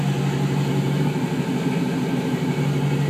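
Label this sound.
car engine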